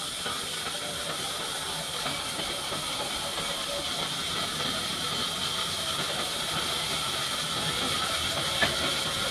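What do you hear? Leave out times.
Large band sawmill running with a steady hissing whir as its blade saws lengthwise through a log.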